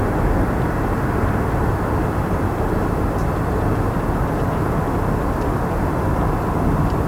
night ambience in Riga, Latvia - night ambience in Riga
sounds from the harbor area at night